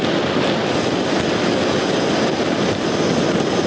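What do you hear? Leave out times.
Wind rushing over a handlebar-mounted camera microphone, mixed with tyre noise, as a road bike rolls along.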